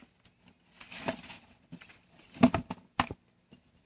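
Light handling noise in a metal bin: a soft scraping rustle about a second in, then two sharp knocks, the first the louder, as a hand sets a garter snake down on the bin floor.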